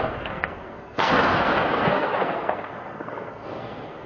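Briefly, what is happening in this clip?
Shelling explosions.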